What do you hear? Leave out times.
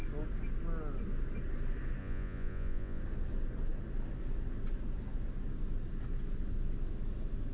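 Parked car's engine idling steadily, heard from inside the cabin with a door open.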